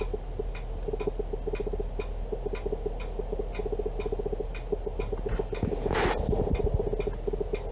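A camera's autofocus motor hunting, a string of ticks about three a second over a buzzing whir, with one brief louder rustle about six seconds in: the camera keeps trying to re-focus.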